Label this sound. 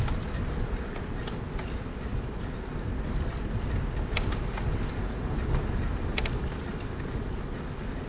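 wind noise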